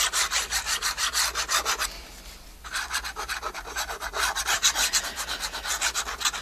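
Fine-tip glue bottle drawn along the edges of a paper pocket while laying lines of glue: quick, scratchy rubbing strokes, several a second, with a short pause about two and a half seconds in.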